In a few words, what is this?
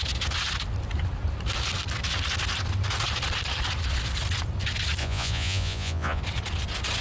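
scrub brush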